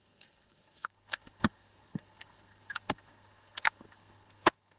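Hard plastic LEGO bricks clicking and tapping as the built model is handled on a table: about ten short, sharp clicks at uneven spacing.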